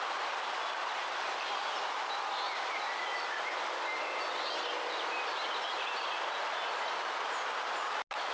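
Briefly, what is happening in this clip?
Steady outdoor background hiss with faint, scattered bird chirps.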